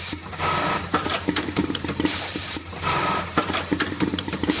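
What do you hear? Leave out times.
Automatic button-feeding robot on an industrial button-sewing machine running through its cycles.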